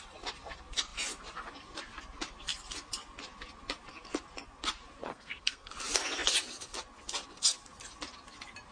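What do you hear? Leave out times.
Close-miked mouth sounds of eating shell-on shrimp.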